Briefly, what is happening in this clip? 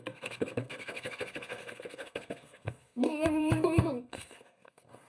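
A boy's voice making nonsense vocal noises.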